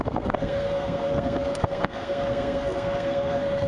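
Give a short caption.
Tour boat's engine running under way, with wind rushing across the microphone.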